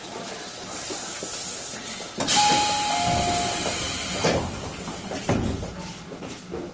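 Electric commuter train standing at a platform. About two and a half seconds in comes a sudden loud hiss of compressed air with a brief falling two-note tone, followed by two heavy thumps: the pneumatic doors closing before departure.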